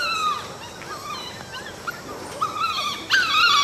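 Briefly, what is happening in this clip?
A 12-week-old poodle puppy whining.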